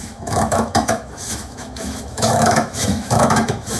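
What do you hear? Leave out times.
Scissors cutting through a cardboard box: a series of short snips and scrapes in clusters, with pauses between them.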